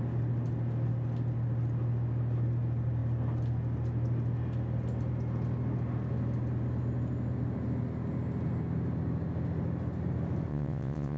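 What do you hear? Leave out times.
Inside a JR Shikoku 2700 series diesel railcar running at speed: a steady low drone from its underfloor diesel engine mixed with rolling wheel-and-rail noise.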